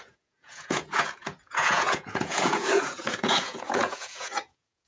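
Cardboard parcel box being opened by hand: cardboard flaps scraping and rustling, with a few sharp clicks. It stops abruptly about four and a half seconds in.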